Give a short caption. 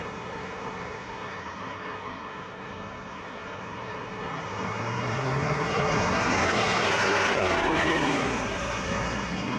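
Road traffic going round a roundabout, cars passing steadily.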